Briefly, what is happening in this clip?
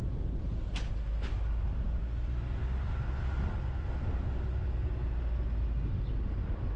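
Car driving slowly, a steady low rumble of engine and tyres on the road.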